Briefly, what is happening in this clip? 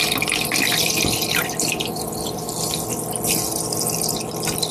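Soup stock pouring from a pot through a fine-mesh strainer into a bowl, splashing and trickling.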